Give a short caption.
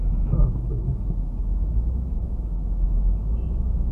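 Steady low rumble of a car's engine and tyres on the road, heard from inside the cabin through a dashcam microphone.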